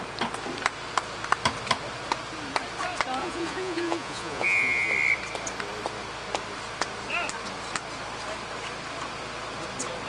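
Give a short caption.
Outdoor sound of a rugby match: players and spectators shouting, with scattered clicks and knocks.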